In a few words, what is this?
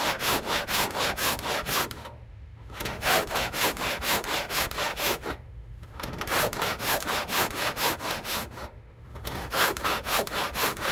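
handsaw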